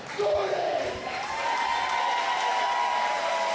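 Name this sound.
crowd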